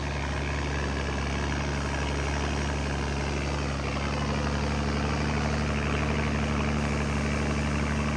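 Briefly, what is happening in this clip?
A heavy vehicle engine running steadily with a constant low hum, under the rushing of floodwater being pushed aside and churned around it.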